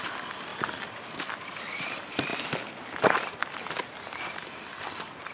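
Traxxas 1/16 Summit VXL RC truck's brushless electric motor whining in short bursts as it drives over gravel, mixed with footsteps crunching on gravel and scattered sharp clicks.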